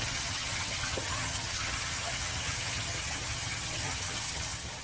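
Steady rush of splashing water, as from a garden pond fountain, dropping away just before the end.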